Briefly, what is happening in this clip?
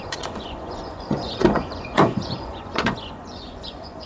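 Steady outdoor ambience of rapid high chirping throughout.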